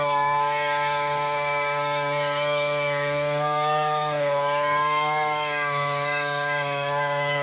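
Stihl chainsaw running at full throttle while ripping a large log lengthwise. The steady high engine note sags slightly in pitch a couple of times under the load of the cut.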